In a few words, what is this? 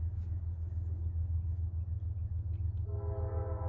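train horn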